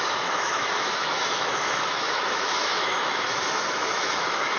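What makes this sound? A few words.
gas torch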